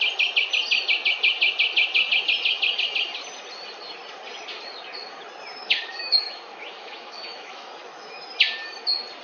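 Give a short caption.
Wild birds calling.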